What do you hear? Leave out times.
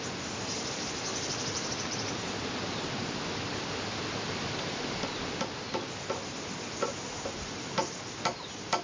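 Claw hammer driving nails into round wooden logs.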